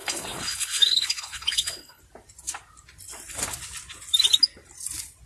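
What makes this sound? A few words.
goldfinch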